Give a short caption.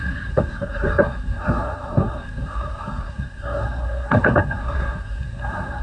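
Hands pressing and rubbing window screen down onto a spray-glued wooden board, with soft scrapes and ticks.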